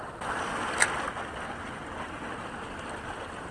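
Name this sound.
ambience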